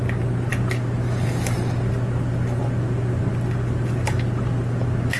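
Lock pick clicking against the pins of a Scandinavian oval lock cylinder under tension: a few faint, sparse metallic clicks, with a sharper one near the end, over a steady low hum.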